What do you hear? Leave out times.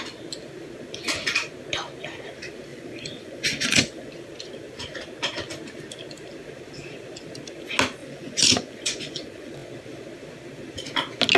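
Scattered clicks and small knocks of handling close to the microphone.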